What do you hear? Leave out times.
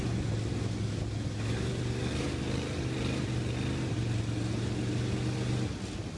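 Gatortail surface-drive mud motor running steadily at speed, heard from on board the jon boat.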